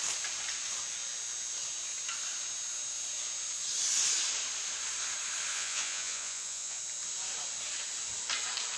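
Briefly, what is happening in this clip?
Hockey skate blades scraping and carving on rink ice over a steady high hiss.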